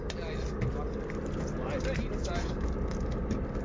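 A fishing boat's engine idling, a steady low hum, under scattered sharp clicks and knocks.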